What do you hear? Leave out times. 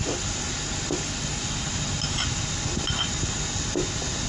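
A wooden spatula stirring a thick dolma filling in a coated cooking pot: soft scraping with irregular light taps and clicks against the pot.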